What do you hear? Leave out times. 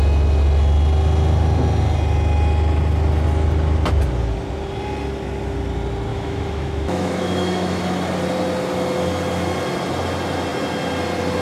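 Ventrac 4520 compact tractor engine running under load in deep pond muck.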